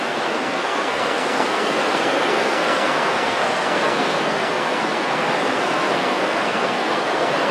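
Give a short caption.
Small ocean waves breaking and washing up a sandy beach.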